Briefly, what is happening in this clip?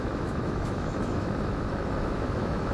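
Yamaha MT-15 motorcycle cruising at speed on the highway: engine running steady under heavy wind rush over the helmet microphone.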